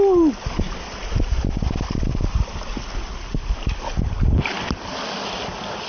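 An inflatable boat bumping and rubbing against the phone as it is carried into the water: a quick, irregular run of dull thumps, then steady wind noise on the microphone. It opens with a short voice-like call that rises and falls.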